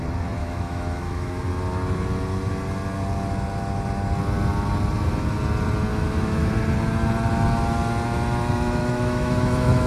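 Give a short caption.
Cagiva Mito 125's single-cylinder two-stroke engine pulling under way.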